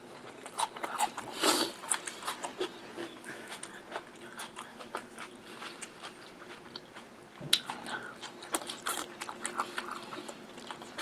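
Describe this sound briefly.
Close-miked chewing and biting of mutton curry eaten by hand, with many short, sharp, wet mouth clicks and occasional crunches.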